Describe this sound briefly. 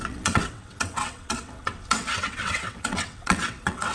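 A steel spoon scraping and clinking against a small aluminium pan while stirring spices into hot oil around green chillies, with many irregular sharp clicks over oil sizzling.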